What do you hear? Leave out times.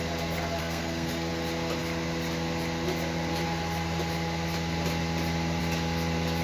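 Bucket milking machine running: the steady hum of its vacuum pump, with a faint regular ticking of the pulsator.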